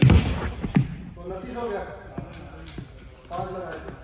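A bowled ball knocking hard in an echoing sports hall: a quick double knock, then a single sharp knock just under a second later. Voices talk quietly afterwards.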